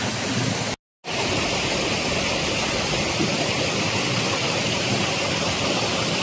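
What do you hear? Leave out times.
Steady, loud rush of fast-flowing water from a mountain river or waterfall, even throughout.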